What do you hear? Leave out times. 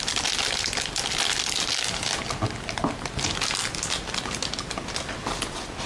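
Crinkly blue plastic wrapper being handled and pulled off a camera battery.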